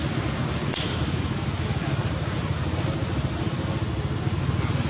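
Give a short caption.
Steady low background rumble.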